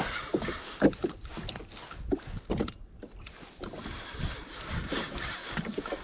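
Irregular knocks, thumps and clicks with splashy noise on board a Sea-Doo Fish Pro jet ski while fishing, with no steady engine sound.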